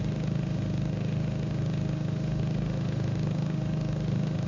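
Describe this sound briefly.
Motorboat engine running at a steady speed, an even, unchanging hum.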